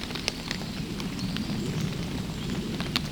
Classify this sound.
Soundscapes > Nature